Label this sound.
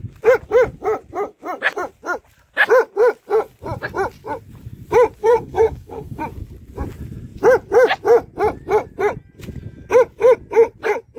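dog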